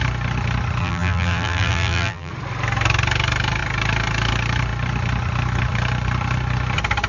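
Small motor running steadily with a low hum, dipping briefly about two and a half seconds in, with a fast even pulsing setting in near the end.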